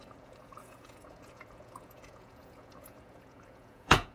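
Wooden spoon stirring thick goulash in a stainless steel pot, giving faint wet stirring sounds. About four seconds in there is a loud, short knock, and a second one begins right at the end.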